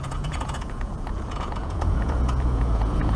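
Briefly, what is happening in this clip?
Wind noise on the microphone and tyre noise from a Black Tea Bonfire X electric motorcycle rolling along, with no engine sound.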